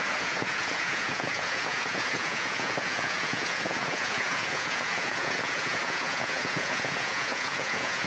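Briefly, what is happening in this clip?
Heavy hail falling on paved ground: a dense, even noise of many small impacts that holds steady throughout.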